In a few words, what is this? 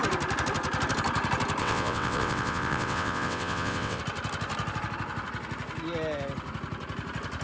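plate compactor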